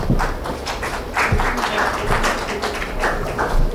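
Scattered clapping from an audience, a patter of separate hand claps that picks up about a second in and thins out near the end.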